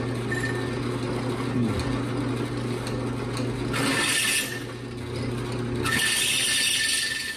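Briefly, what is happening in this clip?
Drill press motor running with a steady hum, turning a 2-inch hole saw against 4-inch square steel tube.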